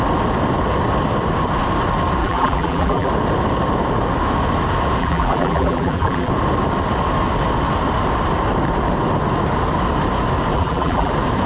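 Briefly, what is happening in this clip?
Light aircraft's engine and propeller running steadily under heavy wind rush, with a steady whine throughout, on final approach to landing.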